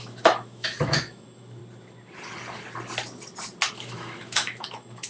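A package being handled and opened by hand: a run of clicks and taps, with a stretch of rustling about halfway through.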